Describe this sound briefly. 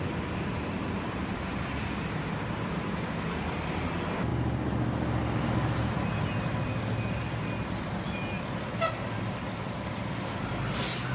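Fire engine's diesel engine running as the truck moves off.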